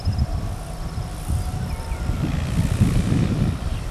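Wind buffeting the microphone in an uneven low rumble, with faint high chirps above it.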